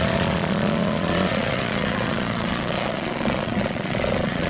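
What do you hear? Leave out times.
Riding lawn mower's engine running as it churns through deep mud, its pitch sagging and recovering several times as the load comes and goes.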